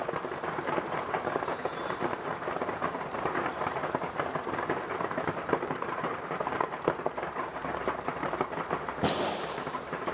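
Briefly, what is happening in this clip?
A fireworks display fired from the sides of a skyscraper: a dense, continuous barrage of crackling bangs.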